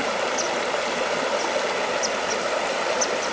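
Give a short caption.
Shallow stream water running and rippling over rocks, a steady rushing hiss.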